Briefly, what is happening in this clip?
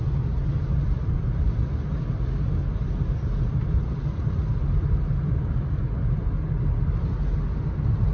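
Steady low rumble of a car driving on a rain-soaked road, heard from inside the cabin: engine and tyre noise on wet pavement.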